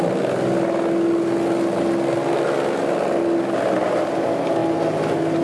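Large industrial wood chipper running under load: a steady, loud machine drone with a held hum tone over the rough noisy rush of wood being shredded and chips thrown out.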